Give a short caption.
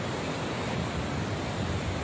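A fast, swollen flooded river rushing steadily, its noise filling the sound.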